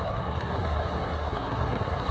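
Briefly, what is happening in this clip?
A Scania prime mover's diesel engine idling steadily.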